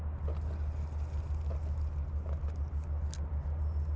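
Boat trolling motor running with a steady low hum, with a few light clicks from handling the rod and reel.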